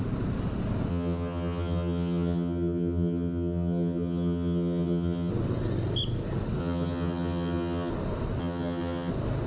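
Motorcycle engine running at road speed, heard from the rider's seat with road and wind noise; its note dips and picks up again as the bike eases through traffic. A brief high chirp sounds about five and a half seconds in.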